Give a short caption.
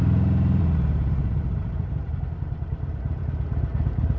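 Harley-Davidson Sportster's air-cooled V-twin engine under way.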